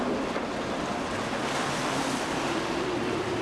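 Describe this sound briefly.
Breaking surf and the rush of a boat's wash, with the drone of twin Suzuki 300 hp outboards as the boat powers through rough inlet waves.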